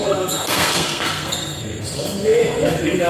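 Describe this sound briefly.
Badminton rally in a sports hall: rackets striking the shuttlecock and shoes squeaking on the court.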